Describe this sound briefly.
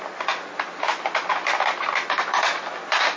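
Plastic cassette tapes and cases clicking and clattering as someone rummages through them.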